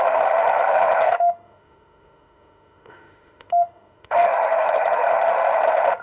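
Yaesu FTM-350 dual-band radio's speaker giving two bursts of loud, harsh noise, the first stopping about one and a half seconds in and the second about two seconds long. Between them come short single key beeps as its menu buttons are pressed, and a quieter higher beep near the end.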